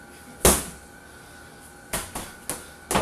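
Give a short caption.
Boxing gloves punching a hanging heavy bag.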